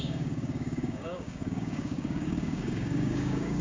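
Motorcycle engine running close by, a steady low rumble with a fast, even pulse.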